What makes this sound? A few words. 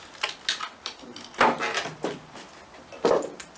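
footsteps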